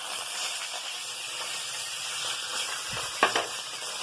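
Curry leaves and whole spices sizzling steadily in hot oil in a steel kadai, a tempering. A single sharp knock about three seconds in.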